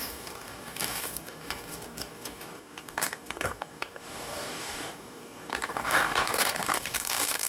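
Plastic packaging crinkling as it is handled, in irregular crackles that are busiest in the last two seconds.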